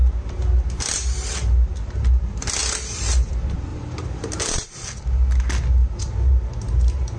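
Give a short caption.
Bosch 12V cordless impact driver running in three short bursts as it spins out the bolts of a Honda Activa scooter's transmission cover.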